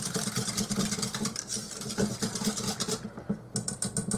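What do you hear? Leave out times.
Wire whisk beating a thin liquid sauce in a stainless steel bowl.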